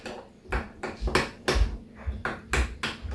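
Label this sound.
spoon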